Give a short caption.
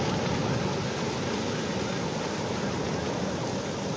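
Steady rushing noise of wind and a moving vehicle on a phone microphone, driving through a burning forest.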